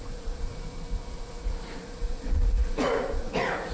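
A man coughs twice in quick succession near the end, just after a low thump, over a faint steady hum.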